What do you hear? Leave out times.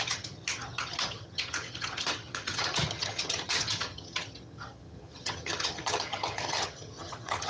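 Thin polythene sheet crinkling in irregular crackles as it is handled and lifted at the edge.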